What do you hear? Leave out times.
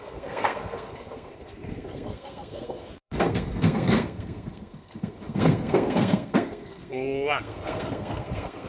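Heifers being unloaded from a cattle truck trailer: irregular knocks and bumps of hooves on the trailer floor and gate, with people's voices calling.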